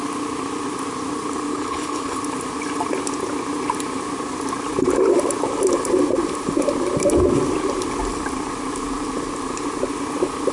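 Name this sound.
diver bubbles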